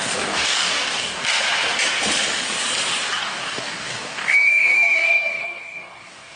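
Rink and spectator noise during play, then, about four and a half seconds in, a sudden loud, steady whistle blast lasting about two seconds that fades away: a referee's whistle stopping play after a scramble at the net.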